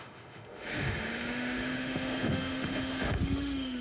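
Vacuum cleaner running to suck a pull string through buried PVC conduit. A steady motor hum with rushing air starts about a second in and fades out at the end, with a few sharp knocks along the way.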